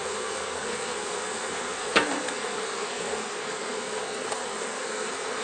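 Honey bees from an opened hive buzzing steadily in a dense, even hum as they are smoked off the top bars. A single sharp knock about two seconds in.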